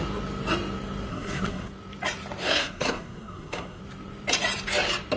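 Freshly boiled paccheri being lifted out of the pot and dropped into a wok: a few faint, short scrapes and soft plops, spread out with quiet gaps between them.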